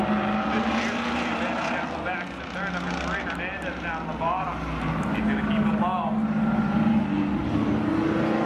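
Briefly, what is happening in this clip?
Two street cars racing side by side at full throttle, their engines revving, the pitch climbing and dropping again as they pull through the gears, with some tire squeal.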